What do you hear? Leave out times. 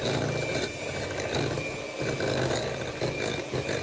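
Electric hand mixer running steadily with a motor whine, beating butter into sugar and flour for a crumb topping.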